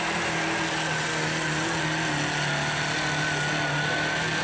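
Compact diesel pulling tractor's engine running hard at high, nearly steady revs under load as it drags the weight sledge, with a steady high whine over the engine note.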